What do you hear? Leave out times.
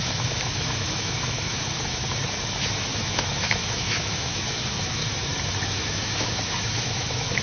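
Steady hiss with a low rumble underneath, and scattered light clicks and taps as utensils and food are handled.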